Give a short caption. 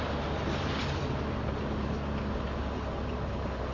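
Caterpillar 3406B diesel engine of a Peterbilt cabover truck pulling under load, a steady deep drone from its twin exhaust stacks heard just behind the cab.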